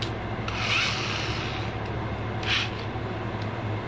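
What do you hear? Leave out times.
Brief rasping, rubbing noises and a few sharp clicks from a corded drill's keyless chuck being twisted by hand to grip a countersink cage, over a steady low hum.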